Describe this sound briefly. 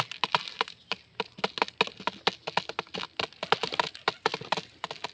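Pigeons pecking lentils out of a plastic jar.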